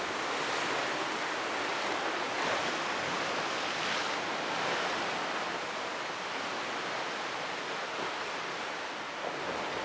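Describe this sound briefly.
Rough storm-surge sea breaking against stone steps and a sea wall: a steady wash of surf.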